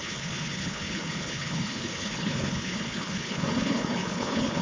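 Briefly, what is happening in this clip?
Power drill running steadily with a small titanium-coated bit on an extension, boring through the sheet-metal fender and inner wheel-well panels to make bolt holes, with a steady motor whine.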